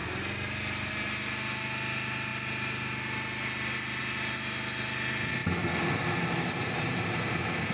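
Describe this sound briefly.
Gas preheating burner for an aluminothermic rail weld, lit and running with a steady loud roar.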